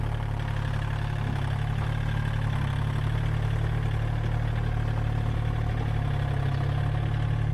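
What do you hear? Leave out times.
Kubota L1-18 compact tractor's engine running steadily, its note shifting a few times.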